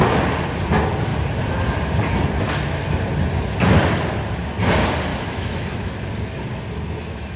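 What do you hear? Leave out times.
Tram rolling slowly on rails as it is towed.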